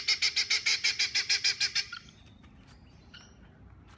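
Helmeted guineafowl calling in a rapid, evenly repeated run, about eight calls a second, which stops abruptly about two seconds in.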